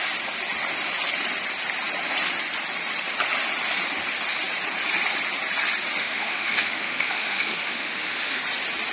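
A shallow, rocky stream rushing steadily over stones, with a few splashes from feet wading through it, about three seconds in and again around six to seven seconds in.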